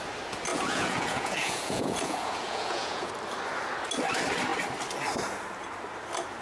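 Two pulls on the recoil starter rope of a Briggs & Stratton snowblower engine, each a short rasp, about half a second in and again about four seconds in. The engine does not catch, and the owner has already judged the recoil starter worn out.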